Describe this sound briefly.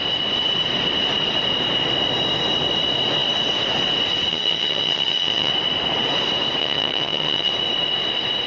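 MiG-29's Klimov RD-33 turbofan engines running at ground idle: a steady high-pitched whine in two close pitches over a continuous rushing roar.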